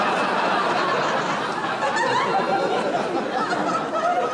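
Audience laughing, loudest at the start and slowly dying away.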